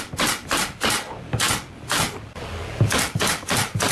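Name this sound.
nail gun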